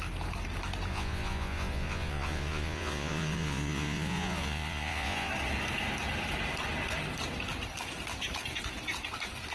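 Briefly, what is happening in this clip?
Carriage horse's hooves clip-clopping steadily on asphalt.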